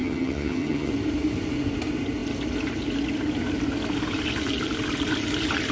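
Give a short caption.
Gulab jamun deep-frying in oil in an iron karahi over a gas burner: a steady rushing noise.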